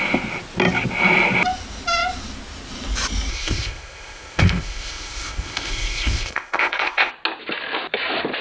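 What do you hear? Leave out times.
Shoulder plane taking fine shavings off the edges of western red cedar strips: a run of short, irregular scraping strokes.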